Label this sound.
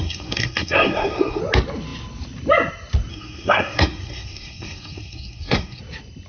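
knife chopping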